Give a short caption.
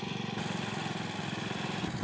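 Walk-behind tractor's small single-cylinder engine running steadily as the machine drives along.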